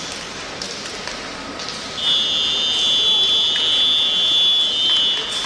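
Referee's whistle blown in one long, steady blast of about three seconds, starting about two seconds in: the signal for the swimmers to step up onto the starting blocks.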